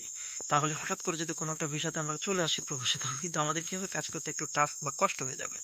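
A man talking over a steady, high-pitched drone of insects that never lets up.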